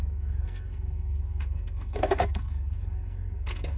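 A metal trading-card tin being opened by hand, its lid worked off with a few light clicks and a louder scrape about two seconds in. Underneath is a steady low rumble from the car.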